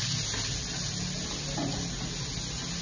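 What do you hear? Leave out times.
Food sizzling as it is stir-fried in a metal wok, a steady hiss broken by the clacks and scrapes of a metal spatula against the pan.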